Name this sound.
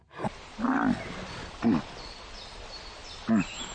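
tiger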